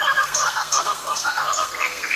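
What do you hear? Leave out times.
Rainforest ambience: many birds and frogs calling at once, with rapid high trills coming and going over a steady chorus of lower pulsing calls.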